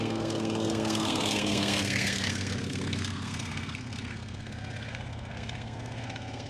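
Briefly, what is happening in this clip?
Propeller aircraft flying past.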